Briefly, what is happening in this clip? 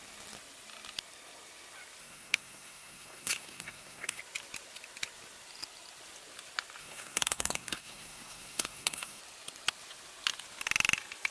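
Scattered clicks, taps and knocks of metal parts being handled and fitted as a three-phase submersible sewage pump is reassembled, including hammer taps on the impeller.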